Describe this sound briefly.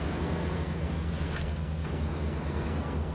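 Ocean surf breaking and washing up a sandy beach.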